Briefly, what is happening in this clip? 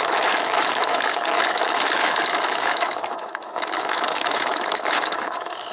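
Bicycle riding over cobblestones, heard through an action camera in a waterproof housing clamped to the handlebars: a dense, continuous rattling clatter.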